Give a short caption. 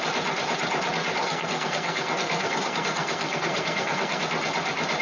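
Multi-needle embroidery machine running, stitching out a design with a rapid, even rhythm of needle strokes.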